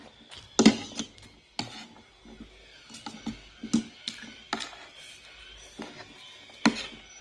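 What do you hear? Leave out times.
Eating instant noodles: slurping and chewing, with a metal spoon and fork clinking and scraping on the plate in irregular sharp clicks.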